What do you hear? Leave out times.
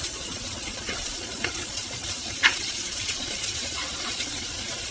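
Diced ham and onion sizzling in a non-stick frying pan, with light clicks from a wooden spoon stirring them.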